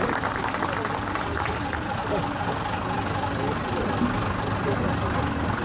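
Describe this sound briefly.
Vintage double-decker bus engine running low and steady as the bus moves off slowly.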